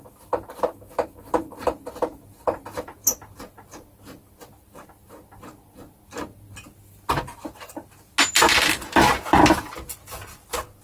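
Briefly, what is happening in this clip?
Handling noise from hands working on a CRT television chassis and its wiring.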